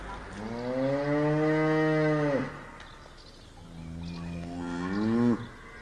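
Cows mooing: two long moos, the first starting about half a second in and lasting about two seconds, the second starting around three and a half seconds in and rising in pitch before it cuts off.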